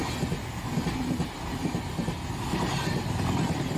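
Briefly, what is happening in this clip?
Express passenger train with an electric locomotive passing close by at speed: wheels clattering over the rail joints and coaches rushing past.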